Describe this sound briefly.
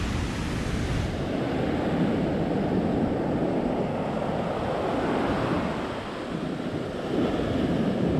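Waves breaking and washing up on a sandy beach.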